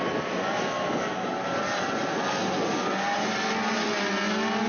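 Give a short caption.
Six-wheeled ATVs racing on a dirt track, their engines revving up and falling back again and again as the drivers throttle on and back off.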